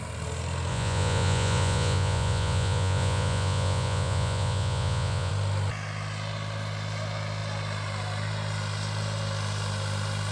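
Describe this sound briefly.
New Holland 480 tractor's three-cylinder diesel engine running steadily under load while pulling a cultivator.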